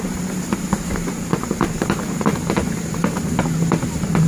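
Cat clawing at a dark upright board, her claws making a string of sharp, irregular clicks and scratches, several a second, with the loudest about halfway through.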